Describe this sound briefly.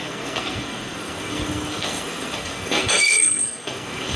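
Light clatter of cooking utensils at a stove.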